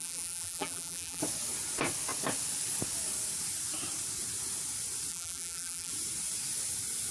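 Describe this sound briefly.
Semolina dosa batter sizzling steadily on a hot non-stick tawa, with scattered clicks, taps and short scrapes of a wooden spatula as potato masala is spooned onto the dosa and spread.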